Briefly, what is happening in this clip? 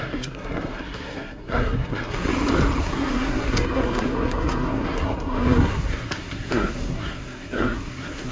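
Mountain bike ridden over a rough technical dirt trail: continuous rumbling noise of the tyres and rattling of the bike, with frequent knocks and clicks over the bumps.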